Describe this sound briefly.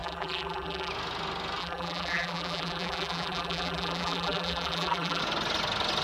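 Massey Ferguson 385 tractor's four-cylinder diesel engine running steadily under load as it pulls a 13-tine cultivator, growing louder as the tractor comes closer.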